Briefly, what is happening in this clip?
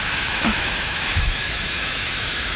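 Electric heat gun running: the steady hiss of its fan blowing hot air as it shrinks heat-shrink tubing onto wire ends.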